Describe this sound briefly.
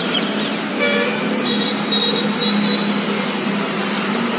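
City road traffic with a steady low hum, and vehicle horns tooting a few times.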